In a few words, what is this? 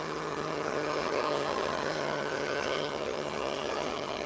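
engine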